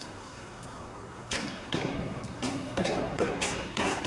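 Archery on an indoor shooting line: recurve bows loosing and arrows striking target bosses, heard as a run of sharp knocks and thuds that starts about one and a half seconds in, several a second, each with a short echo.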